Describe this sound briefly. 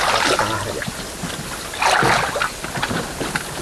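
Irregular water sloshing and splashing as someone works in swamp water beside a wooden canoe, with several knocks against the canoe's wooden hull.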